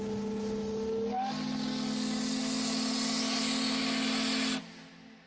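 The steamboat Natchez's steam whistle blowing one long blast. A rush of steam hiss comes first, then several tones sound together, and the whistle grows fuller about a second in. It cuts off suddenly near the end, leaving a fading echo.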